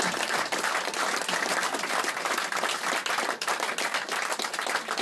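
Audience applauding, many hands clapping in a dense, even patter.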